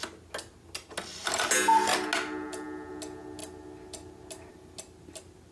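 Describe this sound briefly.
Cuckoo clock's movement ticking steadily.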